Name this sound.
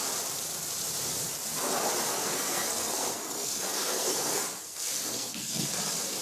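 hose spray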